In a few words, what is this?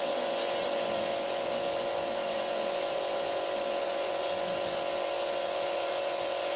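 engine cleaner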